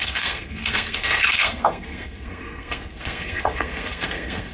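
Hook-and-loop (Velcro) strap on a knee brace being ripped open: a few short tearing rasps in the first two seconds, the loudest about one and a half seconds in, then quieter rustling as the strap is handled.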